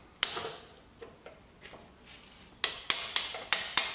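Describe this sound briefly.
Hammer blows on a steel punch driving out the upper pivot pin of a Bobcat T300 boom cylinder, sharp metal-on-metal strikes with a ringing tone. A few scattered blows come first.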